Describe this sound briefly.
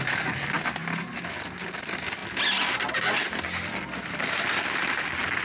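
Clear plastic wrapping crinkling and rustling as hands handle a wrapped voltage stabilizer packed in foam inside a cardboard box, with irregular crackles throughout.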